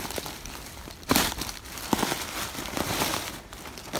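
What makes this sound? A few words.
footsteps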